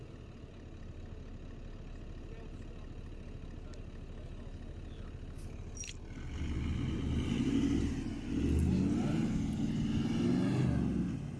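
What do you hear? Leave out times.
Toyota LandCruiser 76-series V8 turbo-diesel idling.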